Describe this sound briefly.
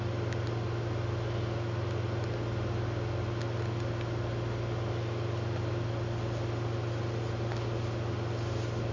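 Steady low droning hum.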